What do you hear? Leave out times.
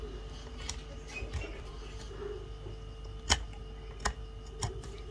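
Small screwdriver tip scraping and picking at a burnt LED chip on an LED bulb's circuit board: faint scratching with several sharp little clicks.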